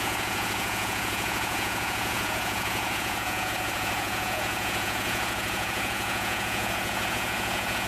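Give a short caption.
Band sawmill running steadily with no change in load, a constant machine drone holding several steady tones.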